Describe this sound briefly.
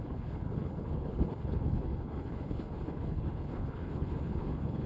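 Steady road and engine noise heard from inside a car cruising at speed on a dual carriageway: a low rumble of tyres and engine.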